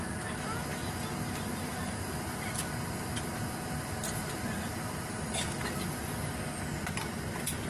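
Steady cabin noise of a jet airliner rolling on the ground after landing: an even engine and airflow rumble, with a few sharp clicks near the start and end.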